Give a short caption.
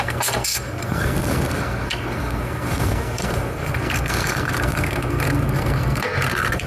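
Small metal parts and a hand tool clicking and scraping irregularly as the Torx screw and metal support clamp on a stock charge tube are worked loose and taken off, over a steady low hum.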